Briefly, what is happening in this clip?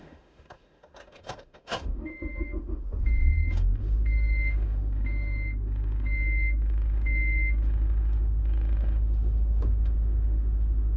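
A Honda Element's four-cylinder engine is started cold after a few clicks of the door and key.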